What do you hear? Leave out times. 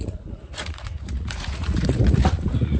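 Wind gusting over the microphone.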